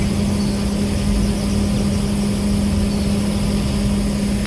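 Steady outdoor background noise: a low rumble and hiss with a constant low hum, and no distinct events.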